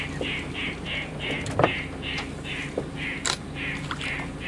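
A rasping animal call repeated steadily, about three times a second, over a low steady hum, with a few soft knocks.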